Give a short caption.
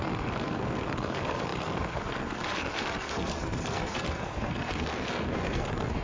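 Strong wind buffeting the microphone over the rushing and splashing of seawater along the hull of a sailboat driving hard under sail. Loud and steady.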